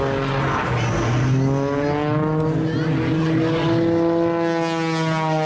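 Propeller engine of an aerobatic display plane, its pitch rising about two seconds in and then slowly falling as the plane manoeuvres.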